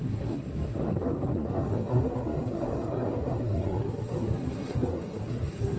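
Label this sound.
ocean surf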